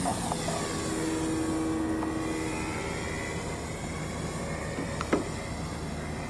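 Electric motor and propeller of an RC model Beaver seaplane whining as it climbs away after take-off, fading with distance, its pitch dipping and then rising as it flies. A brief click about four and a half seconds in.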